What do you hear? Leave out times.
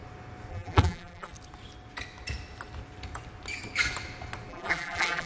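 Table tennis rally: the plastic ball clicking off the rubber paddles and the table in a run of separate sharp ticks.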